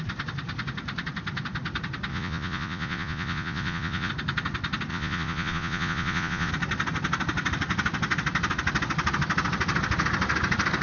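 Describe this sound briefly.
Miniature steam locomotive working along the track with a rapid, even beat of exhaust chuffs, growing steadily louder as it approaches.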